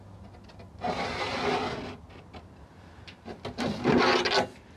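A marker pen drawn along the edge of a steel square across a painted board: a scratchy rubbing stroke about a second in lasting about a second, a few light ticks, then a louder, shorter scrape near the end.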